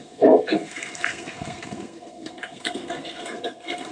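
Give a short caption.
Metal spoon tipping baking soda into a plastic cup of soda.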